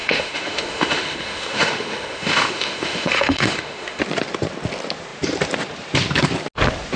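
Footsteps on a rocky dirt bush track strewn with leaves and roots: irregular crunches and scuffs of a person walking uphill.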